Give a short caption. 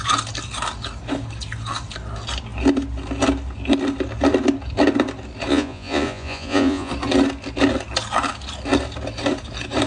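Frozen cola ice discs being bitten and chewed: a long run of crisp crunches, one bite after another.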